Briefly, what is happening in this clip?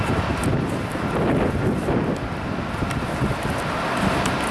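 Jet airliner engines running, a steady roar with a faint high whine, mixed with wind buffeting the microphone.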